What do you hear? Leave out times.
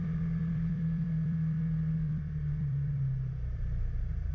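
Can-Am Spyder three-wheeled motorcycle engine running at road speed, heard from on board.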